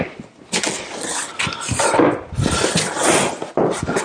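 Large cardboard box being opened by hand: the flaps scrape and rustle as they are pulled back, with a sharp knock about two seconds in.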